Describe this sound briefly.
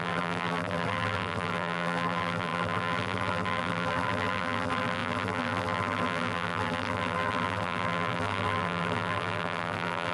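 Vladimirets T-25 tractor's two-cylinder air-cooled diesel running steadily while it hauls a loaded log trailer over soft ground.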